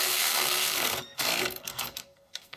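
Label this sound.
power ratchet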